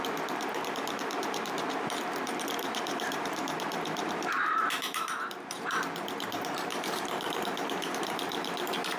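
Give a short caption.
Metal spoon clinking against a glass mixing bowl in quick, even strokes as a liquid egg mixture is beaten.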